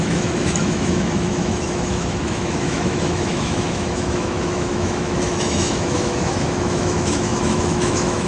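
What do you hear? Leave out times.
Freight train of tank cars and covered hoppers rolling past close by: a steady rumble of steel wheels on rail with a faint regular clicking over the rail joints.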